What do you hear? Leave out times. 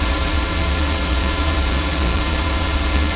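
Steady electrical mains hum with many even overtones.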